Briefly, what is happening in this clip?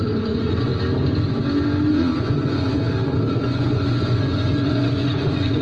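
Small speedboat's engine running steadily under way, with the wash of the hull and water.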